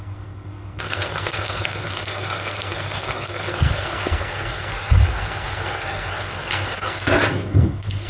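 A breadcrumb-coated egg frying in hot oil in a pan: a steady sizzle that starts suddenly about a second in. Near the end the sizzle gives way to a few short knocks.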